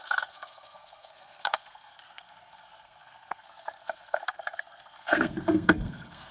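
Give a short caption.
Handling clatter of a rubber sheet and an aluminium plate on a wooden workbench.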